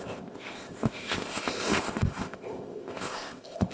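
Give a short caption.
Handling noise on a phone's microphone: fingers rubbing and bumping the phone.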